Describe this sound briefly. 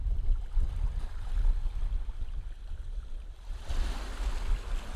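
Small sea waves lapping over sand and mossy rocks at the water's edge, with a strong low rumble of wind on the microphone.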